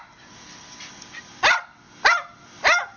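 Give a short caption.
Rat terrier barking at a squirrel.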